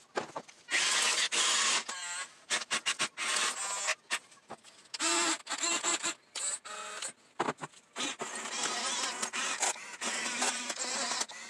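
Small electric gear motors of 1/24 scale RC construction models (excavator, articulated dump truck and bulldozer) whining in short stop-start bursts as the machines are driven and their arms and buckets worked.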